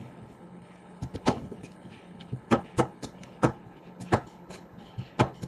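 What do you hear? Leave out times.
Steel cleaver chopping peeled cassava on a plastic cutting board.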